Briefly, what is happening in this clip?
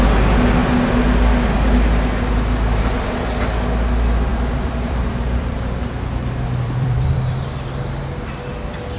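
A motor vehicle passing in street traffic.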